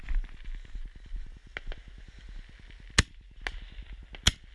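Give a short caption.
Consumer fireworks going off.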